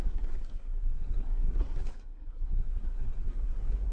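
Steady low rumble of a camper van on the move, road and engine noise heard from inside the cab, with one brief click about halfway through.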